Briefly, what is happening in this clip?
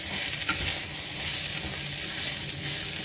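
Shredded carrot, cabbage and onion sizzling in olive oil in a stainless steel pan, stirred with wooden chopsticks that click against the pan a few times.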